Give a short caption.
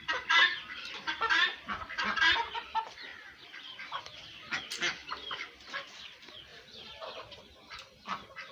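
A flock of guinea fowl and chickens calling, with quick, repeated cackling notes.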